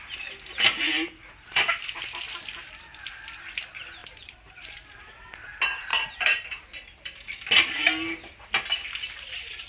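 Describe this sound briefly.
Rooster pecking cooked rice from a clay dish: many light ticks of the beak on the dish.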